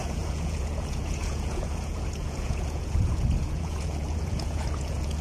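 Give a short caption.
Small sea waves lapping and washing against shoreline rocks, over a steady low rumble of wind on the microphone.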